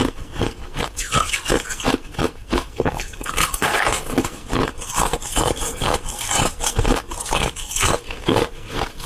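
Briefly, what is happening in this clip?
Clear ice cubes bitten and chewed close to the microphone: a fast, continuous run of sharp cracks and crunches. Now and then cubes clink and scrape in a plastic tub as more are picked out.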